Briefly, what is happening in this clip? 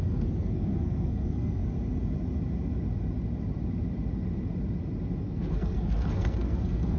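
Cabin sound of a Boeing 737-800 landing: steady engine and airflow rumble on short final.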